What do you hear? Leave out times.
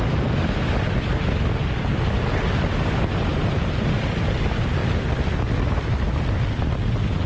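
Steady, heavy wind rumble on the microphone of a motorcycle-mounted camera at road speed, with the motorcycle's running noise blended in underneath.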